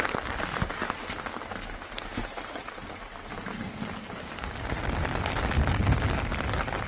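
Rain falling steadily, the drops pattering in a dense run of small ticks. A low rumble builds up in the second half.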